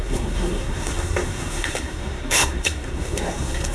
Sao Paulo, Liberdade, household supply store
- Liberdade, São Paulo, Brazil